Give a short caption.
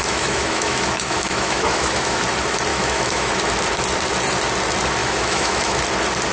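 Fish fillets cooking on aluminium foil in a metal pan: a steady crackling sizzle with scattered small pops, a few louder, over a steady low hum.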